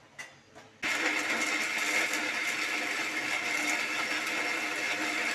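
Electric mixer grinder with a steel jar grinding onion masala into a paste. It is switched on about a second in, runs steadily for a little under five seconds, and is switched off abruptly.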